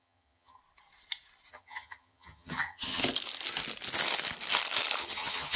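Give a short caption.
A few faint taps.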